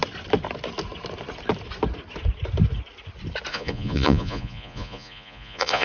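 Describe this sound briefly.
Scattered clicks, taps and scrapes of hands working a cracked thermoplastic coolant Y-pipe loose from its hoses and fittings.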